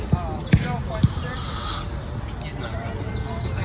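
A punter's foot striking a football: one sharp impact about three quarters of a second in. Two fainter knocks come just before and after it.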